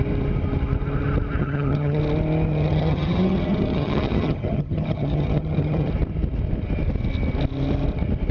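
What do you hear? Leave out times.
Locost (Lotus Seven-style) kit car's engine, heard from the open cockpit at speed. The revs climb and drop back again and again through the gears and corners.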